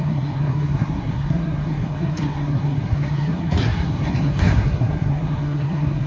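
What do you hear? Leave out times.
Mack LR garbage truck's diesel engine idling steadily.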